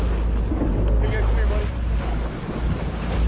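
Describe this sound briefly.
Boat engine running with a steady low rumble under wind buffeting the microphone and water churning alongside the hull.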